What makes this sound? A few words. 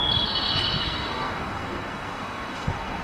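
ambient noise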